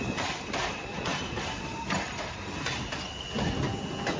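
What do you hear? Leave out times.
New York City subway train running on elevated track, its wheels clacking steadily over the rail joints.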